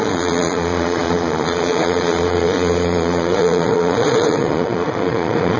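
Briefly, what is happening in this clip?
Steady machinery hum holding one droning pitch over a rumbling background noise.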